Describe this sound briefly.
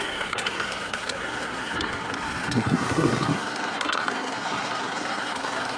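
Isuzu D-Max diesel engine idling steadily, with several sharp clicks and knocks.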